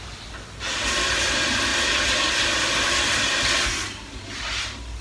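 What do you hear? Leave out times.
Kitchen tap running into a stainless steel sink.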